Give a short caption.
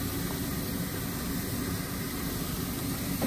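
Steel hand tools scraping and knocking against freshly plasma-cut 20 mm steel plate as the cut part is pried loose on the slatted cutting table.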